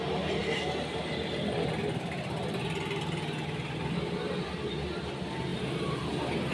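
A steady low mechanical hum from a running motor.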